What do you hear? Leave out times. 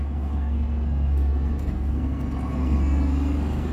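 Orion VII diesel-electric hybrid transit bus pulling away from a stop.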